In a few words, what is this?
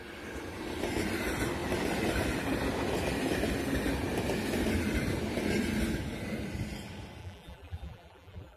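train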